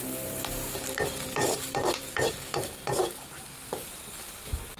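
A wooden spatula stirring and scraping chillies that are dry-roasting in a wok: a quick run of sharp scrapes and clicks starts about half a second in and eases off after about three seconds.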